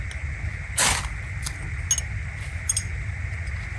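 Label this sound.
ferro rod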